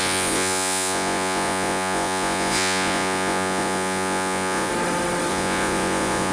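Loud, steady running noise of forge-shop machinery, with a constant hum of a few steady tones under dense noise and no distinct hammer blows.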